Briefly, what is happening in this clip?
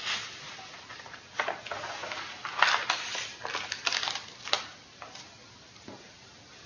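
Sketchbook paper pages rustling and crinkling as they are turned by hand, in irregular bursts with short sharp crackles.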